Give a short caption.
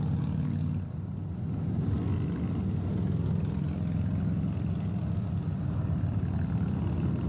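Cruiser and touring motorcycles riding past one after another, their engines running loud and overlapping.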